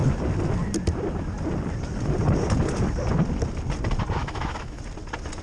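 Downhill mountain bike ridden fast over a bumpy dirt trail: tyres rolling on dirt with the chain and bike rattling and clicking over the bumps, under a steady rumble of wind on the camera's microphone.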